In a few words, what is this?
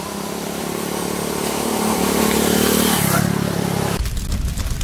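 motorcycle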